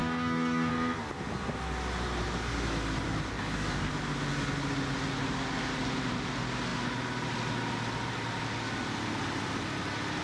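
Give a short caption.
Yamaha 70 hp outboard motor running a speedboat at speed.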